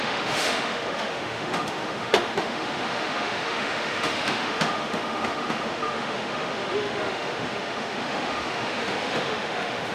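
Car assembly plant floor noise: a steady machinery hum and hiss, with a short hiss about half a second in, a faint steady whine through the middle, and a few sharp clicks and knocks from parts and tools being handled.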